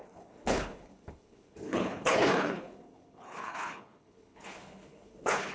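An electrical power cord being pulled and handled, giving an irregular series of knocks, thumps and scraping rustles, the loudest about one and a half seconds in.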